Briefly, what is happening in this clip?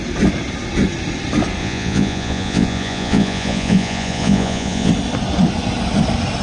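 A train running on the rails.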